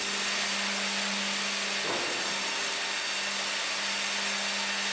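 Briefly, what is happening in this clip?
Fimaksan Fi.120 tandem band saw running steadily with a constant hum, sawing a log fed through on the Fi.130 hydraulic carriage.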